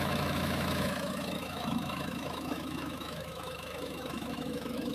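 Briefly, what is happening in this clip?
Swaraj 963 FE tractor's three-cylinder diesel engine working hard as the four-wheel-drive tractor struggles through loose sand.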